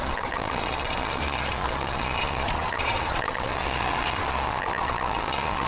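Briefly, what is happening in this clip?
Shallow river water running over a rocky bed, a steady hiss with scattered clicks.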